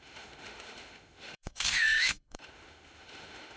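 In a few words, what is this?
camera shutter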